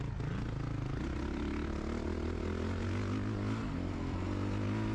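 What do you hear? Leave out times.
Honda CRF450R's 450 cc single-cylinder four-stroke engine revving up and down again and again as the motocross bike is ridden.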